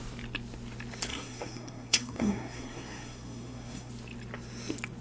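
Close-miked chewing of a mouthful of food: soft, wet mouth clicks and smacks scattered through, a sharper one about two seconds in, over a low steady hum.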